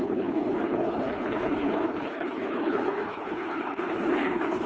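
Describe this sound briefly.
Loud, steady jet-engine noise from a USAF F-15C Eagle on its takeoff roll and climb-out.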